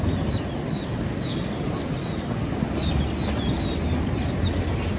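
Sugarcane train wagons rolling past on narrow-gauge track: a steady low rumble of wheels on rail. Faint short high chirps recur about every half second over it.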